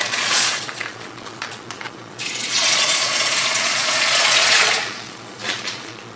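Water poured into an enameled cast-iron pot of dried black-eyed peas: a steady splashing rush of about two seconds, beginning a little under halfway in, after a few faint clicks. A single light knock near the end as the lid is set on the pot.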